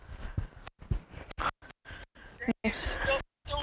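Wireless microphone signal at long range: walking and wind noise with crackle that cuts out to dead silence several times, the transmitter breaking up near the limit of its range. A man's voice calls a name near the end.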